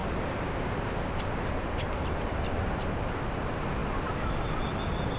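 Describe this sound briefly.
Steady wind buffeting the microphone over the rushing wash of surf.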